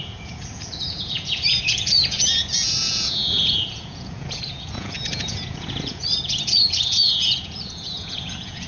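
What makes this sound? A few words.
songbird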